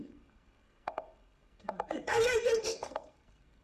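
A few short, soft knocks of online chess move sounds during a fast bullet game, with a loud wordless vocal outburst from the player in the middle as he loses a knight to a trap.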